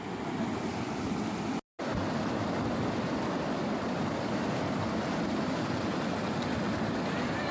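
Fast, muddy river water rushing over rapids with a steady, even rush. The sound cuts out completely for a moment just before two seconds in.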